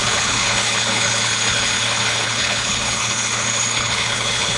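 Pickup truck engine idling steadily, a constant low hum.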